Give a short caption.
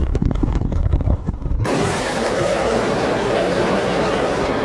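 Heavy wind rushing over the microphone of a motorcycle-mounted camera at speed, with the riding noise underneath.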